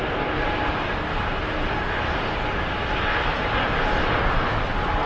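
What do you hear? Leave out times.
Airbus A350-900's Rolls-Royce Trent XWB turbofans at takeoff thrust.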